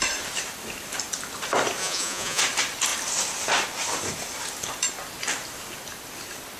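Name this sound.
tableware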